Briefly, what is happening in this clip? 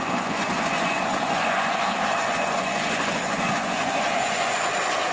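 Mi-2 helicopter flying low and close, its twin turboshaft engines giving a steady high whine over the rotor noise.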